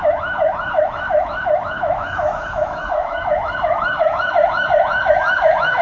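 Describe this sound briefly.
Emergency sirens of an approaching fire engine and Garda vehicle, growing louder.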